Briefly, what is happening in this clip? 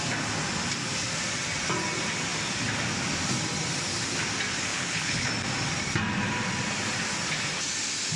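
Continuous hiss and rumble of a running hot-forging line, a hydraulic closed-die forging hammer with its heating furnace.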